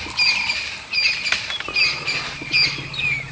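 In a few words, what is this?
bird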